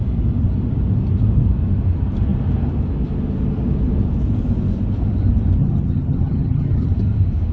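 Car's engine and tyre noise heard from inside the cabin while driving, a steady low rumble.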